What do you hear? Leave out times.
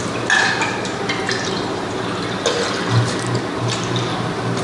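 Soil-water suspension sloshing inside a 1000 ml glass measuring cylinder as it is shaken end over end by hand, mixing soil, dispersing agent and water into an even suspension for a hydrometer test. The sloshing comes in irregular surges.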